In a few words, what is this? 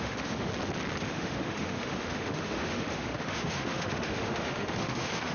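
wind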